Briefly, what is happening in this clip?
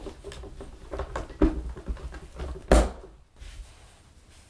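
Microfiber mop pads and plastic parts of a cordless electric spin mop being handled.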